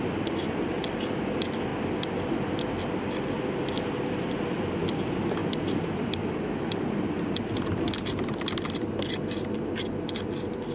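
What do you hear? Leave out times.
Steady road and engine rumble heard inside a moving car, with frequent irregular sharp clicks from the camera's hanging strap knocking against the camera.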